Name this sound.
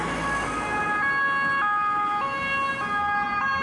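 siren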